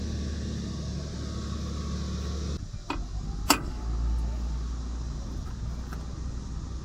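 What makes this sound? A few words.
hammer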